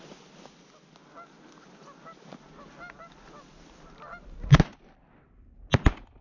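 Geese honking as they flush, then two shotgun shots about a second apart in the second half, the shots by far the loudest sound.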